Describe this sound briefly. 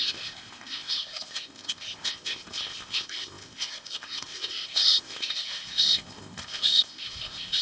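A flock of zebra finches calling with many short, repeated calls and fluttering their wings as they come down to feed.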